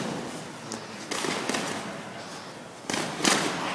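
Boxing gloves landing during light sparring: about five sudden thuds and slaps in four seconds, the loudest near the end.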